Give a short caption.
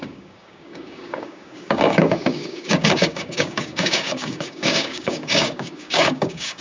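Fuel filter canister on a Duramax diesel truck being screwed back into its housing, a dense run of clicking and rubbing as it is turned.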